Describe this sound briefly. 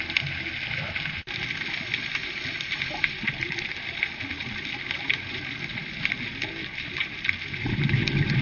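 Underwater ambience heard through a dive camera housing: a steady fine crackle and hiss.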